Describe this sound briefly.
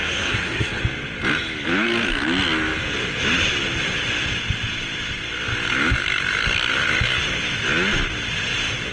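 Dirt bike engine revving up and dropping off again and again as it is ridden over a motocross track, heard from a helmet camera with wind rush over the microphone. Short sharp knocks and clatter from the bike and the rough ground come through now and then.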